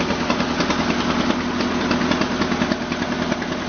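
A small fishing boat's engine running steadily under way, with a fast, even putter.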